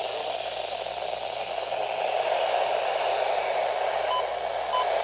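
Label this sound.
weather radio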